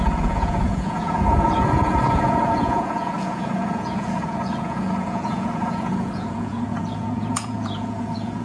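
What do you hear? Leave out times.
A 1980s Gulf Coast 36-inch ceiling fan running at speed, its motor giving a steady whine, with bearings that are shot.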